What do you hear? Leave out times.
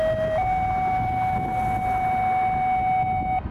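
Fire truck with a steady low engine and road rumble.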